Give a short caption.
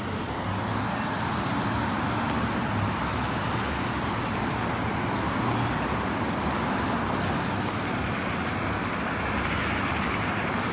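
Road traffic: cars driving past with tyre and engine noise swelling and fading.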